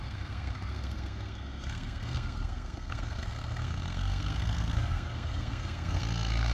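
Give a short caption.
Heavy diesel engine running steadily, its revs swelling up and back a few times, as of a working machine.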